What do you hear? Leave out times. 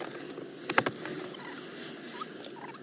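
Plastic dashboard trim being handled and fitted back into place: scattered clicks and knocks of hard plastic.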